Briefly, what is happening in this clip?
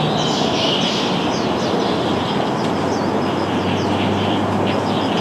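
Small birds chirping: quick downward-sweeping notes and a steady run of high repeated peeps, over constant background noise.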